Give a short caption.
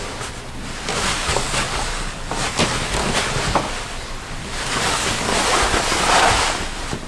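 Shuffling steps in slippers and the rustle of clothing as a person turns on the spot.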